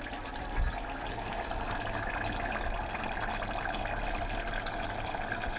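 Thick mutton curry bubbling steadily in an open pressure-cooker pot as it simmers down and thickens, with a brief knock about half a second in.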